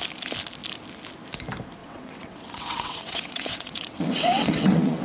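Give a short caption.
Close-miked biting and chewing of a whole roasted pork belly (tong-samgyeopsal): its browned, crisp skin crunches and crackles in several bursts.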